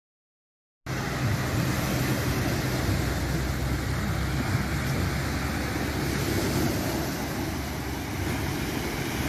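Silence for about a second, then a steady noise of sea surf breaking on a pebble shore, mixed with wind on the microphone that adds a heavy low rumble.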